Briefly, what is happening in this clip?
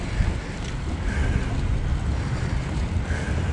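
Wind buffeting the microphone of a GoPro on a moving bicycle: a steady low rumbling noise.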